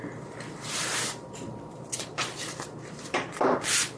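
Hands rubbing an adhesive silk-screen stencil over a terry towel to fuzz it, taking off some of its tackiness: soft swishing strokes, with one louder thump about three and a half seconds in.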